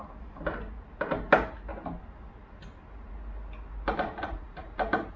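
Small sharp clicks and taps of hard plastic parts and a PTFE tube being handled and fitted at a 3D printer's filament buffer. They come irregularly in short clusters, loudest about a second in and near the end.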